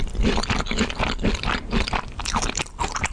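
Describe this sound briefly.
Crunching and chewing of crispy deep-fried breaded balls: a dense run of crisp crackles as they are bitten and chewed.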